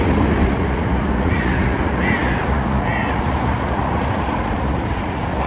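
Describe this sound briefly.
Steady hum of distant city traffic.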